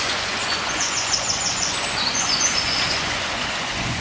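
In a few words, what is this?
lake waves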